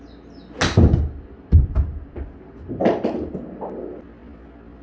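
A golf club strikes a ball off a hitting mat with a sharp crack, and under a second later the ball thuds heavily into the simulator enclosure. Softer clatter and rustling follow a second or so after.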